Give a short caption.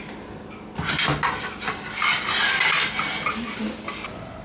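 A cooler-box lid shuts with a click.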